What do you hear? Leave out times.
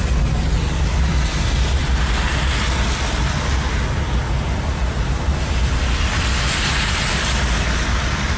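Heavy rain and traffic on wet roads: a steady hiss over a low rumble, swelling several times as vehicles pass on the wet tarmac.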